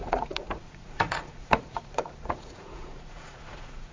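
Hands handling fabric at a stopped overlocker: a scatter of small clicks and light rustles, thickest in the first two and a half seconds, over a faint steady hum.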